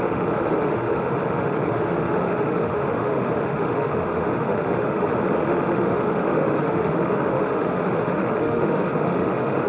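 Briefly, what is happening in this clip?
Steady engine and road noise inside a vehicle's cab cruising at highway speed, even and unchanging throughout.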